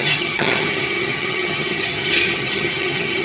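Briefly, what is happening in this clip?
Steady drone of commercial kitchen extraction and burners.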